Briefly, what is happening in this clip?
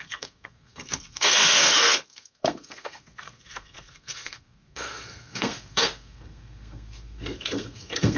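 A DeWalt XR cordless drill bores a hole into a clamped wooden frame corner by hand.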